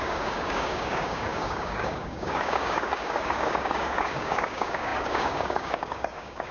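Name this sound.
applause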